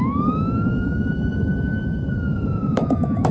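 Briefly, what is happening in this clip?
Police siren wailing: it rises quickly, holds, sinks slowly.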